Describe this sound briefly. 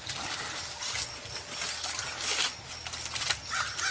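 Repeated short animal calls that rise and fall, scattered over a steady low background noise.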